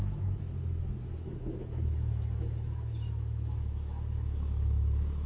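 A low, steady rumble that grows stronger about one and a half seconds in, with a faint continuous high whine above it.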